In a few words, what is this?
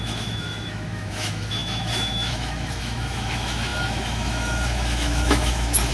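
engine sound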